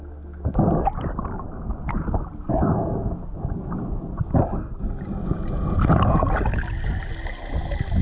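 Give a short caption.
Muffled underwater sound picked up by a diver's camera: irregular low rushing and gurgling of water as he swims, surging and easing.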